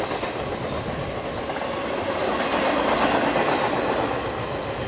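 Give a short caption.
Intermodal freight cars rolling past on curved track, a steady rumble with the wheels squealing in thin high tones and clacking over the rail joints.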